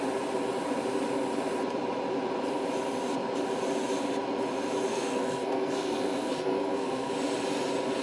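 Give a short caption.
Airbrush compressor running steadily with a motor hum, while air and paint hiss from the airbrush, the hiss thinning briefly here and there as the trigger is eased.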